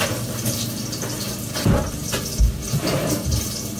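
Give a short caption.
Jalapeño peppers frying in extra virgin olive oil in a pan, a steady sizzle and hiss. A few knocks and thumps from handling things in the kitchen break in.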